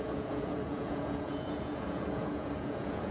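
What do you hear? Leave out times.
Model 950 four-colour flexo printing machine for paper cup stock running at production speed: a loud, steady mechanical din with a hum of several steady tones, as the paper web feeds continuously through the print units.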